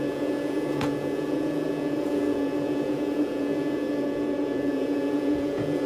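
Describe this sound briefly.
Canister vacuum cleaner running steadily as its powered floor head is pushed over the floor.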